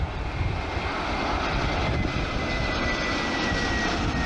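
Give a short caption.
Airbus A319's IAE V2500 jet engines at approach power as the airliner passes low on final approach with gear down.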